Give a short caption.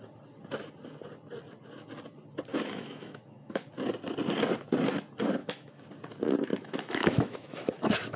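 Cardboard shipping box being opened and the packaging inside handled: irregular clusters of rustling and scraping noises with short pauses between them.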